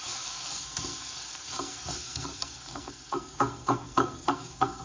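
Silicone spatula stirring and scraping a thick ketchup-and-flour paste around a nonstick frying pan, over a light sizzle. The strokes come about three a second and grow louder over the last two seconds.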